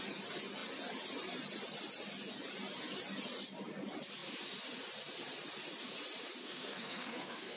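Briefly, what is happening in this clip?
Handheld compressed-air spray gun hissing steadily as it sprays a mist onto a finned metal part.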